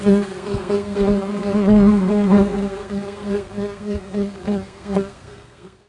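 Bee buzzing: a steady hum that swells and fades in loudness as the bee moves about, then cuts off suddenly about five and a half seconds in.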